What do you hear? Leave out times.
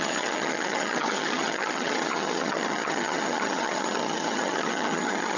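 Mahindra Bolero pickup driving over a rough dirt track: the engine running under a steady din of body and load-bed rattles and knocks.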